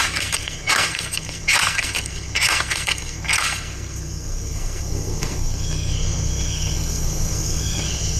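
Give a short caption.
Benjamin 392S multi-pump air rifle being pumped up.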